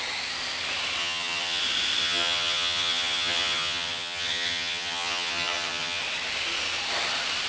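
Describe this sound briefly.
Several electric radio-controlled off-road buggies racing: the high whine of their motors and gears rising and falling with throttle, over a steady hiss.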